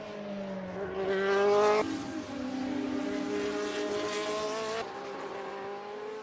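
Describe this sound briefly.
Engines of former Formula 1 racing cars running at high revs, several cars passing with the pitch rising and falling.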